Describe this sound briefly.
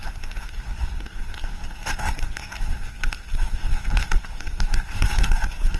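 Mountain bike rattling and clattering over a rough dirt singletrack, with irregular knocks from bumps.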